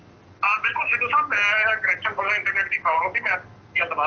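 A person's voice speaking over a telephone-quality line, thin and lacking low tones, starting about half a second in and stopping shortly before the end.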